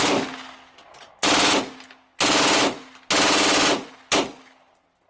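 An MP5K submachine gun firing five short bursts of automatic fire, each under about half a second, the last one the briefest.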